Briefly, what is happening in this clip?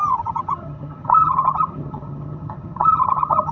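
Zebra dove (perkutut) calling.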